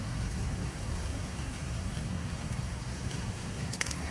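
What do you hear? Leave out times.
Small kindling fire catching, with a few short sharp crackles and snaps from the burning and handled sticks.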